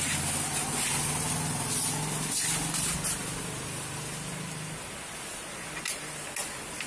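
A low, steady motor hum fades out about four and a half seconds in. Then come two sharp metallic clicks and a fainter third as the rear drum brake's rod adjusting nut is worked by hand.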